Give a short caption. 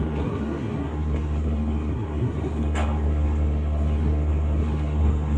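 Steady low engine drone throughout.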